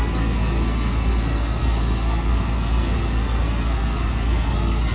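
Orion VII NG transit bus idling, a steady low engine rumble with no change in pitch, over street noise.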